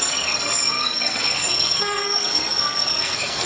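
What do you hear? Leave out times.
Narrow-gauge sugar-cane railway train running, heard from an open-air passenger car: a steady rumble and rattle of wheels on the track.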